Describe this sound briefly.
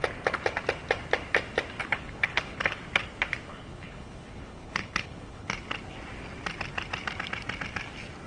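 Paintball markers firing in quick strings of sharp pops, some close and some farther off.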